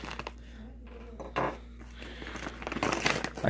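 Brown paper mailing envelope being torn open and crinkled by hand: a few short rips and rustles, the loudest about one and a half seconds in.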